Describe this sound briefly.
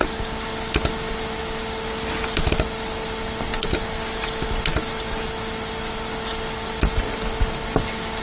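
Computer mouse buttons clicking: sharp single clicks at irregular intervals, some in quick pairs, over a steady low electrical hum.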